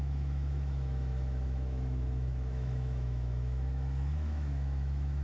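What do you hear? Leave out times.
Snowmobile engine running under way, its pitch dipping and rising again several times as the throttle eases and opens.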